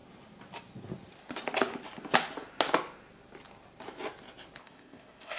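Plastic lid being pressed onto a plastic fermenting bucket: a quick string of sharp plastic clicks and knocks about one and a half to three seconds in, then a rustle near the end.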